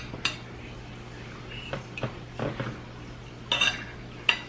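A metal fork clinking and scraping against a plate while picking up pieces of fried fish: several short, separate clinks spread through, the sharpest about three and a half and four seconds in, over a steady low hum.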